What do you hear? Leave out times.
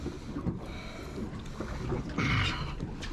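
Steady wind and water noise aboard a small fishing boat.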